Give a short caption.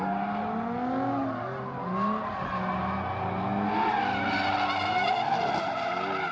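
Drift cars sliding sideways.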